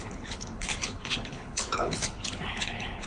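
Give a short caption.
Close-up eating sounds.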